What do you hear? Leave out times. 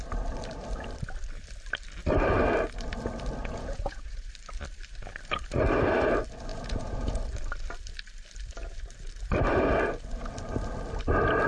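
A spearfisher breathing through a snorkel.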